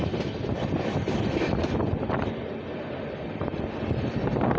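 Moving passenger train's wheels running on the rails, heard from an open coach doorway: a loud steady rumble and hiss broken by many sharp clacks as the wheels cross rail joints and points.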